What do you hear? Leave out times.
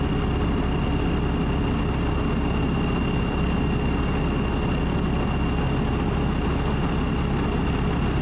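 A heavy engine running steadily at constant speed, with a steady high-pitched whine over its low rumble.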